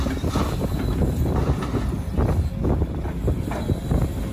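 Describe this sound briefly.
Sumitomo SH210 hydraulic excavator's diesel engine running under load, with a steady hydraulic whine and knocks from the bucket and rocks.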